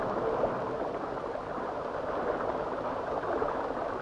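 River water running and lapping steadily, an even wash with no distinct knocks or calls.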